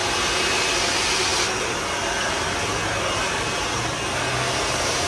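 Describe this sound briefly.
Handheld blow dryer running steadily on the hair.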